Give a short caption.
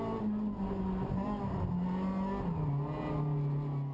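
Renault Twingo R2 Evo rally car's four-cylinder engine driven hard, its pitch climbing and dropping again and again through gear changes and corners, in three clips cut abruptly one after another.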